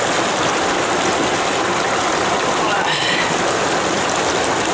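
Steady rush of flowing river water, an even hiss that does not let up.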